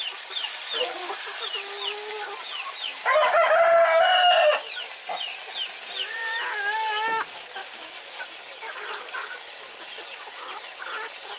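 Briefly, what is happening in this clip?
Chicken flock clucking.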